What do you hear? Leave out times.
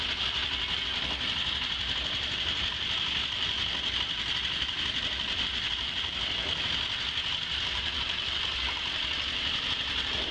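Small single-cylinder horizontal diesel engine running steadily at an even speed, belt-driving a coffee-bean washing machine.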